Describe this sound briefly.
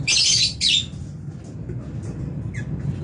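Lovebirds giving short, harsh, high-pitched squawks.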